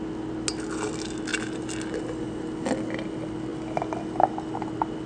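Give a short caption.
Fresh pineapple strawberry juice poured in a stream into an empty glass mason jar, with scattered small splashes and clinks as the jar fills, over a steady low hum.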